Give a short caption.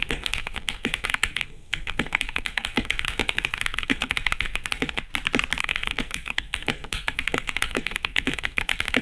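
Continuous typing on a KBD67 Lite R1 mechanical keyboard with a polycarbonate plate, linear Gateron Black Ink V2 switches that are filmed and lubed with Krytox 205g0, and dye-sub keycaps. The key strikes come in a dense, steady stream.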